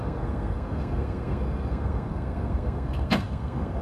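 A recurve bow shot: one sharp snap of the string's release about three seconds in, over a steady outdoor background hum.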